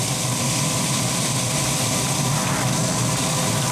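Continuous-mist spray bottle hissing steadily as it sprays a fine mist over beef ribs, with a faint steady hum underneath.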